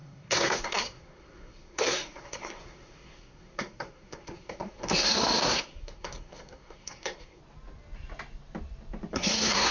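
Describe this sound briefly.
Ryobi cordless impact driver backing out screws in about six short bursts.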